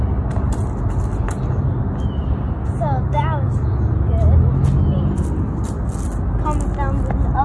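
A girl makes short wordless voice sounds, once about two and a half seconds in and again near the end, over a steady low outdoor rumble, with a few faint clicks.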